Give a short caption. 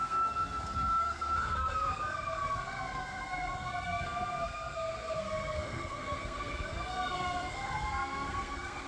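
A siren sounding continuously.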